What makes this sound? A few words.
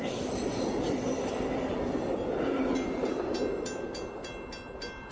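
passenger train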